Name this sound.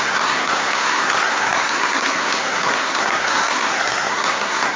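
applause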